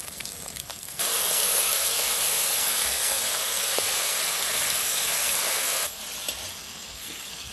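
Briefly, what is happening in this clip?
Small crucian carp and stone moroko deep-frying in hot oil, sizzling steadily with scattered crackles.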